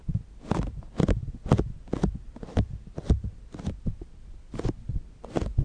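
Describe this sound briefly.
Makeup sponge patting and pressing on the ears of a binaural microphone.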